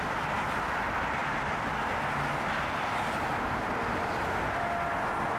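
Steady noise of highway traffic passing: an even, unbroken wash of vehicle and tyre sound from a stream of cars and trucks.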